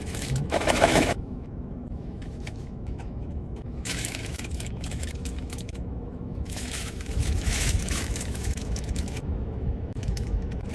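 Paper burger wrappers rustling and crinkling in three bursts as wrapped fried-chicken burgers are handled and pulled apart, the loudest in the first second, over a low steady hum.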